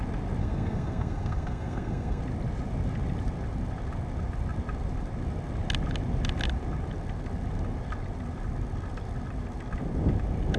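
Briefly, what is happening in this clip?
Steady rumble of wind and tyre-on-pavement noise on a bicycle-mounted camera's microphone while riding along a city bike path.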